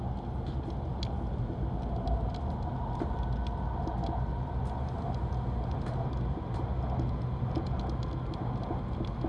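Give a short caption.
Interior sound of a Kyushu Shinkansen 800 series train running on a viaduct: a steady low rumble of the wheels and running gear.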